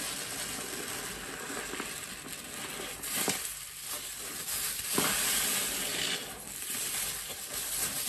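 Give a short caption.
A soft yellow grout sponge soaked in dish-soap lather being squeezed and wrung by hand: wet, squelching foam. It comes in repeated swells.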